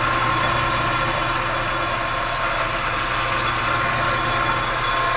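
South Bend metal lathe starting up and running steadily, its motor and gear train giving a low hum with a thin, steady whine above it as the four-jaw chuck spins the shaft.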